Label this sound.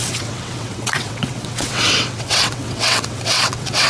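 marker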